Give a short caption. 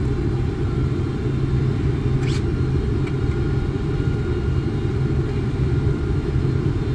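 Steady low rumble of a Boeing 747-400 in flight on approach, heard inside the cockpit: airflow and engine noise that stays even throughout, with two faint clicks.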